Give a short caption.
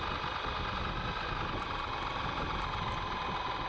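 Traxxas X-Maxx RC truck's brushless electric motor and drivetrain whining as the truck drives and pushes snow with its front plow blade, heard close up from on board.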